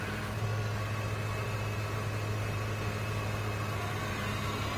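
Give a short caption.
Kubota Harvest King DC-68G combine harvester's 68 hp diesel engine running under load as the machine travels.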